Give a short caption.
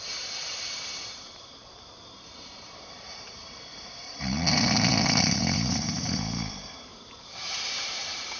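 A man snoring in his sleep.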